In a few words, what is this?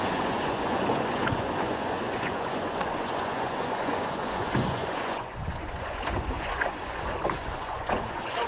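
river rapids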